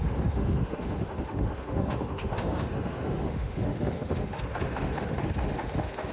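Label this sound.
tractor engine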